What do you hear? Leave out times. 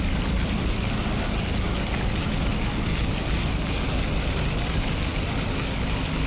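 Steady outdoor city ambience: a constant rushing noise with a low rumble underneath.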